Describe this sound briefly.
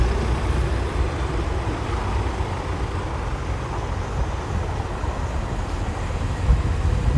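Outdoor street noise.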